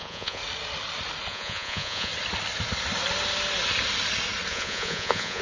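Food sizzling in a hot cast-iron camp oven over a wood fire, the hiss swelling to a peak a few seconds in and then dying down. A few sharp clicks near the end.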